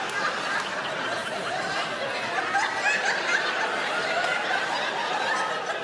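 Large theatre audience laughing: many voices chuckling and laughing at once, easing off slightly near the end.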